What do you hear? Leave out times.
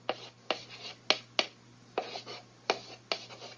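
Chalk writing on a blackboard.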